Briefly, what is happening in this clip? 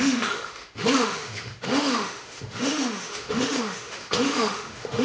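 Electric hand blender running as it is plunged into cooked apples and lifted again, its motor pitch rising and falling over and over as the load changes: pureeing apple compote in a stainless steel cooker pot.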